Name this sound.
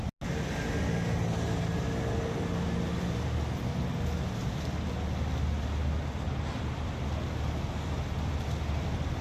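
traffic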